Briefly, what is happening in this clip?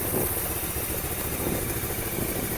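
Motorcycle ridden slowly over cobblestones, heard from a helmet-mounted camera: the engine running under a steady rush of wind noise.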